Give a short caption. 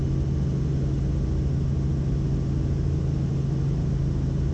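Helicopter in flight: the steady drone of rotor and engine, a strong low hum holding one pitch, with fainter steady tones above it, unchanging throughout.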